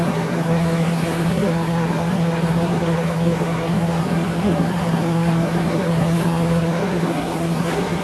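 Steady mechanical hum of running plant equipment, with a constant low drone under an even wash of noise.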